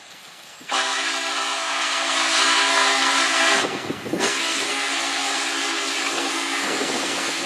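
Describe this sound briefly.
Union Pacific 844, a 4-8-4 steam locomotive, blowing its chime steam whistle in several long blasts and a short one as it sounds for a grade crossing.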